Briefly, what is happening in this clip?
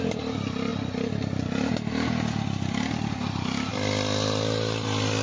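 Small motorcycle engine revving up and down as the bike is spun in tight circles on loose sandy dirt.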